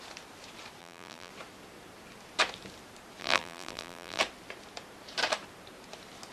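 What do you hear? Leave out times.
Irregular small clicks and soft rustling as the stitches of a plush toy's fur seam are picked open with a hooked tool and snapped one by one.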